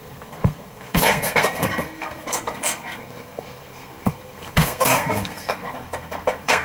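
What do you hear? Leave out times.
Boxing gloves hitting a hanging heavy punching bag.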